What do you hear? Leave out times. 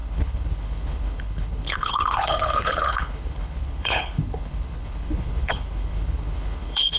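Glassware and tableware clinking.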